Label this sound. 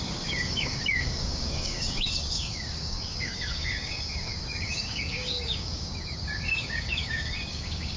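birds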